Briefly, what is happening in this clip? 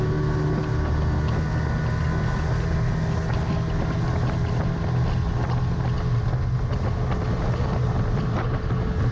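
Outboard motor on a small Carolina Skiff running at speed.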